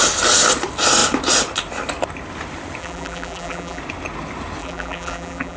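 Instant cup noodles slurped in three quick loud pulls, then a few softer ones. After that only faint chewing and small clicks of plastic chopsticks against the cup.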